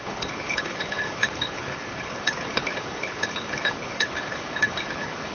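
Metal teaspoons clinking against small glass tea glasses as tea is stirred. Irregular light clinks with a short ringing tone start about half a second in, over a steady background hiss.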